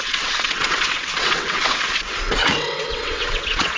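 Mountain bike rolling over gravel and coming to a stop, with a few sharp clicks and a quick rattle about two and a half seconds in.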